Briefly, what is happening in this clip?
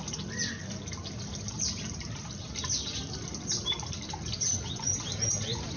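Several small songbirds chirping.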